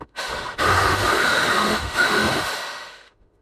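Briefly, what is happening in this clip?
Electric jigsaw cutting a wooden blank in two runs.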